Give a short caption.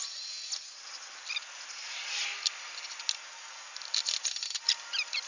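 Scattered short, high chirps of small birds, with light rubbing and knocks as a wooden leg and a corded drill are handled.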